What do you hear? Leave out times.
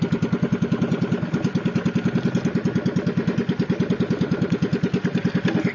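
Small engine of an outrigger fishing boat running steadily, an even, rapid putter with no change in speed.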